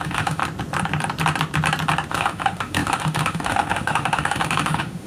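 Fast typing on a Dygma Defy split mechanical keyboard fitted with Gateron Yellow linear switches: a dense, continuous run of key clacks that stops near the end.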